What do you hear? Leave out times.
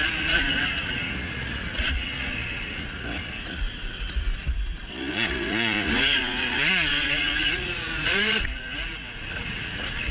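Motocross dirt bike engine heard from on board while riding, revving up and dropping back again and again as the throttle is worked around the track.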